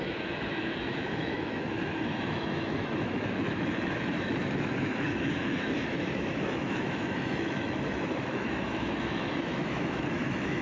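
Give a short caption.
Freight cars of a long mixed freight train rolling past close by: steady loud noise of steel wheels on rail, with thin, high squealing tones held above it.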